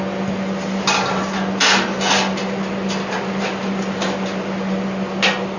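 Rustling and scuffing of a stiff paper template being handled and pressed against a rusted steel mower deck, the loudest scuff about one and a half seconds in and another short one near the end, over a steady low hum.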